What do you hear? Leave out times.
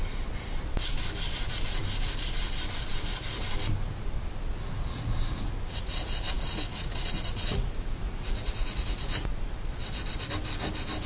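Hand and fingers rubbing and smudging charcoal across medium-surface drawing paper, mixed with scratchy strokes of a charcoal stick.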